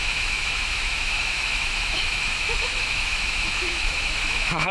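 Steady high-pitched drone of cicadas in the bush. Near the end a man's voice calls out loudly.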